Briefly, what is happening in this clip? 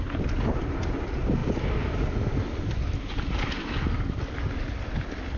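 Wind buffeting the microphone of a handlebar camera on a mountain bike descending a dirt flow trail, over the rumble of tyres rolling on hardpacked dirt. Scattered short rattles and clicks from the bike come through.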